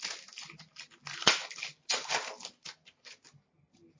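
A foil trading-card pack being torn open and its cards handled: a run of short crinkling, rustling strokes, with one sharp snap about one and a half seconds in.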